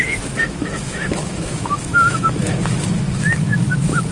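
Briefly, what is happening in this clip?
Bare feet crunching over dry, stubbly grass with scattered crackles of dead stems and twigs. Over the steps runs a long, meandering string of whistled notes that rise and fall in pitch.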